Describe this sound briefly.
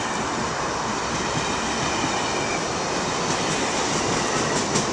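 An Amtrak passenger train of stainless-steel coaches rushes past close by.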